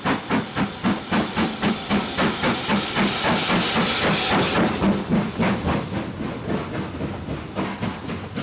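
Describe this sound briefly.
BR Standard Class 5MT 4-6-0 steam locomotive No. 73082 'Camelot' under steam, its chimney exhaust beating in a steady rhythm.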